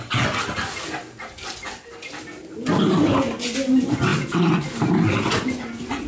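Two street dogs play-fighting, growling and snarling in a run of short low growls from about two and a half seconds in.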